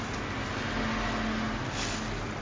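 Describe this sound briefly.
Flat pedicure blade scraping dry callus from a heel.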